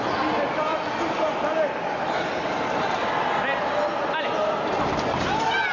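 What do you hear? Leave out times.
Fencers' shoes squeaking on the piste.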